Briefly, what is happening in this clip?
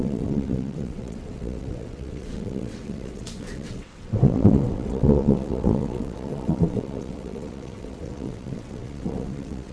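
Thunder rolling in long low rumbles.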